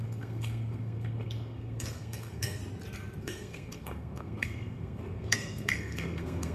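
A metal spoon clinking and scraping against a bowl as food is scooped up, in scattered light clinks. The sharpest come about two and a half seconds in and twice near the end.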